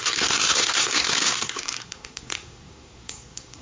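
Clear plastic bag crinkling as it is handled, dense and loud for about two seconds, then a few light clicks.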